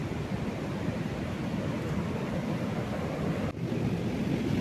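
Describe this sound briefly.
Waterfall and stream water rushing steadily.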